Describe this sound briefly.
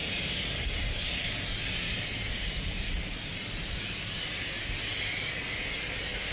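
Steady hiss of escaping steam from a South African Railways class 19D steam locomotive, swelling and easing, over a low rumble.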